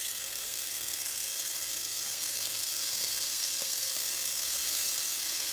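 Chicken breast pieces sizzling as they fry in hot oil, a steady hiss that grows louder as more pieces go into the pan.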